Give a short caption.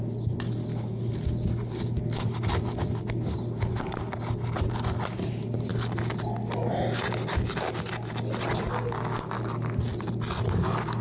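A knife sawing through hardened expanding spray foam to cut it flush with the wall.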